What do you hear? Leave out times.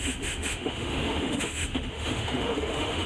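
Steam locomotive running under way, heard from the footplate: a loud, steady rumble and clatter of the engine and the wheels on the rails, with a few sharp knocks scattered through it.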